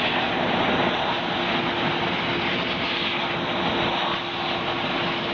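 QCL 160 vertical ultrasonic washing machine running: water splashing and the rush of its drive mechanism, with a steady hum.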